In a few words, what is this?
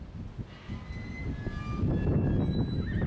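horse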